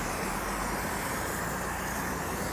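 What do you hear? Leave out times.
Aerosol can of silicone lubricant spraying onto a car's rubber window guide channel.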